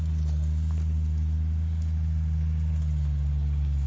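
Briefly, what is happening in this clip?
Shaktiman truck's diesel engine running under a full load of firewood, its pitch rising and falling.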